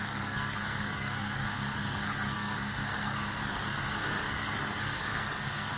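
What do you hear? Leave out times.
Fire boat's engines droning steadily as they drive its water cannons, over an even hiss.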